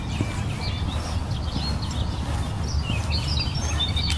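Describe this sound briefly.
Many small songbirds chirping and calling in short, scattered notes over a steady low rumble of background noise.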